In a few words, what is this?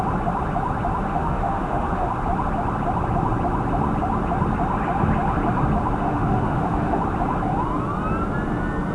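siren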